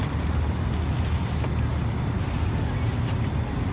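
Steady low rumble of outdoor street-market background noise, a mix of passing traffic and crowd, with no single sound standing out.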